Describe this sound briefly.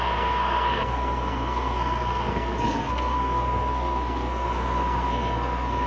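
Truck-mounted concrete pump running steadily while it pumps concrete through its boom hose: a low engine drone with a steady high whine over it and a few scattered knocks.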